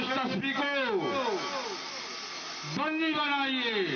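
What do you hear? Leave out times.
A man's voice in two long, drawn-out phrases with held and falling pitch, like stage declamation or chanting, with a hissing pause before and between them.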